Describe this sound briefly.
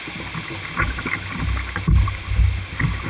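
Shallow river rapids rushing and splashing around an open canoe as it runs downstream, with scattered knocks and thumps.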